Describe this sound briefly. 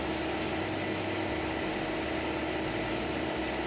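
Sandblast cabinet's blast gun running continuously, a steady hiss of compressed air and abrasive grit striking a metal engine fan, over a steady hum.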